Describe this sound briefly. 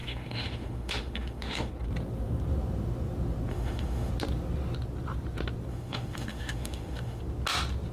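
Hands handling a plastic phone case and its packaging.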